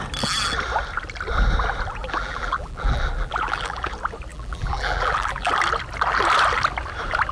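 A large asp thrashing at the surface as it is grabbed by hand in the water: irregular splashing and spattering, heaviest near the end.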